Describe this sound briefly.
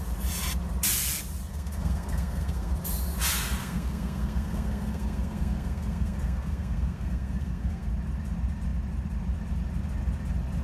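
Diesel-electric freight locomotives idling with a steady low drone.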